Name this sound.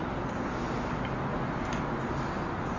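scrape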